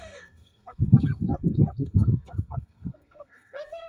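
Grey francolins calling: a short call with an arching pitch at the start and again near the end. In between, about a second in, comes a rapid run of low, loud clucking pulses, roughly five or six a second, lasting about two seconds.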